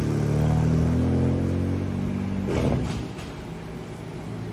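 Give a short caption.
City street traffic.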